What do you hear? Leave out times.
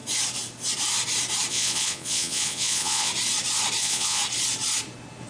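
A hand rubbing pastel into paper to blend it.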